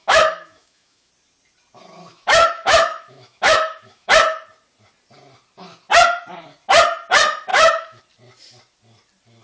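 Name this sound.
dog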